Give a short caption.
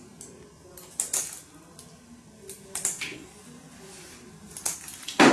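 Metal surgical instruments clicking and clinking in short, irregular taps during an operation.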